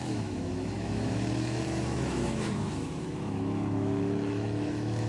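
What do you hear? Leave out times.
Two stock gasoline pickup trucks drag racing side by side on a dirt strip, engines at full throttle with the pitch climbing and falling.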